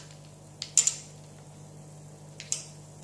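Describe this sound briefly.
A few light clicks and taps of make-up items, compacts and brushes, being handled.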